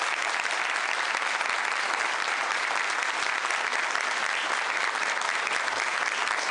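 Audience applauding, steady dense clapping throughout.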